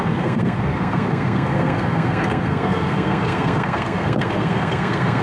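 Steady airliner cabin noise inside a Boeing 777-200ER at the gate, with a few scattered knocks and clicks from passengers stowing bags in the overhead bins.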